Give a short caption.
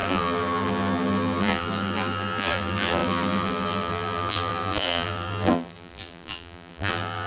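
Scattered light taps, clicks and scrabbles of a Siamese kitten's paws and claws on a vinyl floor and against a mirrored cupboard door. One sharp knock.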